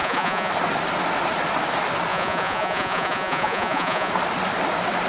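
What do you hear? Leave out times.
A creek running over rocks: a steady rush of water.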